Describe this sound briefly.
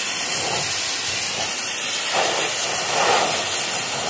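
Aerosol hornet-insecticide can spraying a continuous jet, a loud steady hiss.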